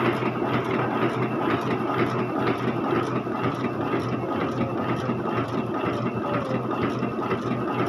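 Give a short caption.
Heidelberg GTO sheet-fed offset printing press running at speed.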